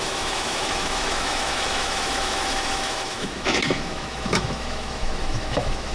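Ground beef sizzling steadily in a stainless steel frying pan, over a faint steady hum. From about three seconds in, a few sharp clicks and knocks cut through.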